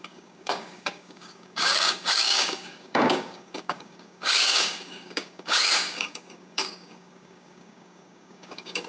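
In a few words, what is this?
drill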